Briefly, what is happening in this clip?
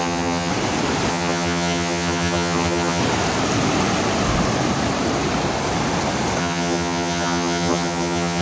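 Shallow mountain river rushing over boulders in rapids: a steady hiss of white water.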